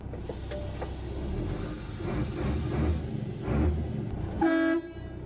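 Semi truck engine running and building in rumble over a few seconds, then a short blast of the truck's horn about four and a half seconds in.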